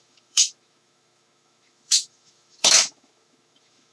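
A handheld lighter being struck to light a cigarillo: two sharp clicks about a second and a half apart, then a longer, louder strike near the end.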